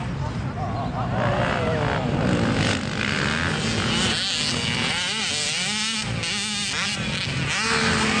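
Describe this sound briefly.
Several motocross bikes' engines running hard on a dirt track, their revs rising and falling as they pass.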